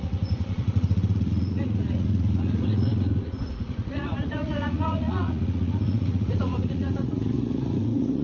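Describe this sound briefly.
A motorcycle engine running close by with fast, even firing pulses.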